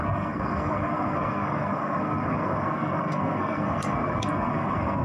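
Steady background hum and hiss with no voice, and a few small clicks about three to four and a half seconds in as the microphone capsule and its wire are handled.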